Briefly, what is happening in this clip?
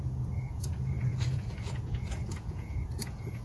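A steady low hum with a few faint metallic clicks as side cutters grip and lever a screw threaded into a broken oil dipstick stuck in its tube.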